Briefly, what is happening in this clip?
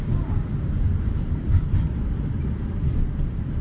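Tatra tram running along the track, heard from inside the car.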